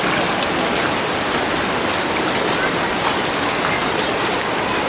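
Steady rush of fast-flowing water, with a few faint ticks.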